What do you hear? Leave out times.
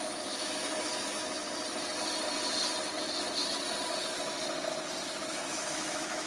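Horizontal metal-cutting bandsaw running steadily: an even hum from the motor and belt drive, with a hiss from the moving blade.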